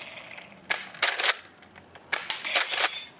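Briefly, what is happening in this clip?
Nerf Elite 2.0 Echo dart blaster being primed and fired again and again.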